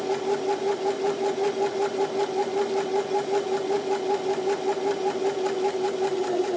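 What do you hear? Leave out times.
Janome 725s electric sewing machine running steadily as it sews a single row of stay stitching along a fabric edge.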